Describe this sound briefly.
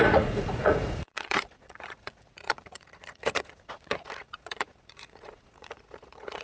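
Scattered light metallic clicks, clinks and scrapes of hand tools and bolts as a tow hook is bolted loosely onto the truck frame.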